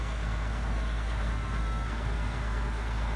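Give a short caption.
Mack R600 truck's diesel engine idling steadily, heard from inside the cab.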